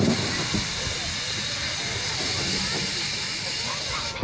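Steam locomotive venting steam in a steady hiss that stops abruptly near the end, with a low thud just after the start.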